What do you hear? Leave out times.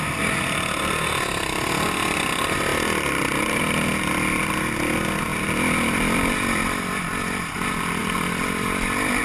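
Dirt bike engine running under load as the bike climbs a rocky trail, heard from on board.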